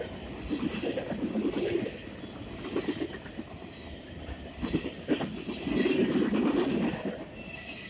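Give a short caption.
Freight cars of a mixed freight train rolling past close by.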